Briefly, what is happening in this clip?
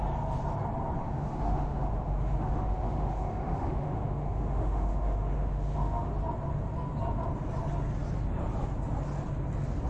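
Chennai Metro train running on an elevated track, heard from inside the carriage: a steady rumble of wheels and motors with a mid-pitched hum over it.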